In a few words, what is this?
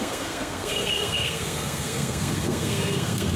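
traffic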